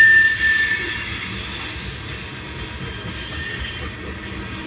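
Freight train rolling past with a steady high wheel squeal that fades out about a second in, leaving a quieter rumble of the cars on the rails.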